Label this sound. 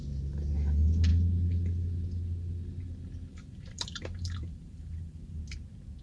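drink can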